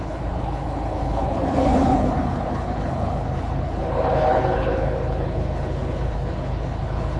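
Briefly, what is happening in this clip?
Freight locomotive horn on an approaching Norfolk Southern coal train, sounding several chord blasts over a steady low rumble.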